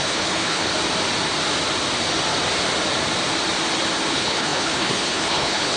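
Steady machinery noise of a factory hall: an even hiss with a faint constant hum and a faint high whine, from fans and machinery running.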